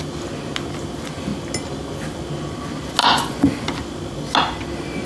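Kitchen knife cutting through a peeled banana and knocking on a plastic cutting board: two sharp knocks a little over a second apart, with a smaller tap between them. Before that, faint soft clicks of banana peel being pulled away.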